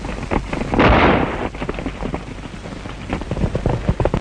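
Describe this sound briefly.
Horses' hooves clattering on rocky ground.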